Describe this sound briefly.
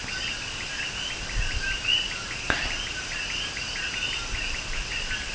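Steady background chorus of small animals chirping, many rapid high chirps overlapping without pause.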